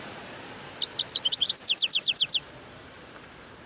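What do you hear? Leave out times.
European goldfinch singing.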